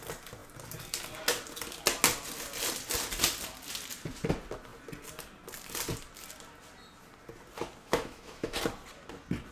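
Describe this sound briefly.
A shrink-wrapped trading-card box being opened by hand: plastic wrap crinkling and tearing, a utility knife slitting the wrap, and cardboard mini boxes handled and set down, in a run of short rustles, scrapes and taps.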